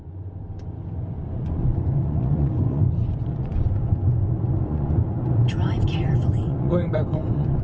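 Car being driven, heard from inside the cabin: a steady low rumble of engine and tyre noise that builds over the first two seconds, then holds.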